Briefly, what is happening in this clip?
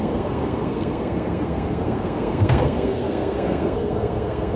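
Steady rush of a swollen, fast-flowing river's rapids.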